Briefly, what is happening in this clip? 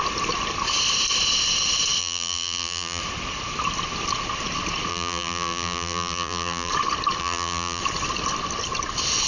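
Scuba diver breathing through a regulator underwater.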